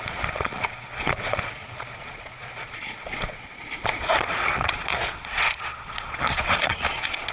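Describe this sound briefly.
Snowboard sliding and scraping over packed snow: a continuous rough hiss broken by frequent sharp knocks and bumps.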